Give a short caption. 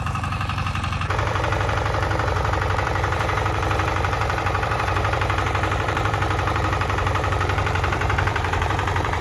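Single-cylinder diesel engine of a walking tractor (power tiller) running steadily while it ploughs a paddy field, its sound changing abruptly a few times.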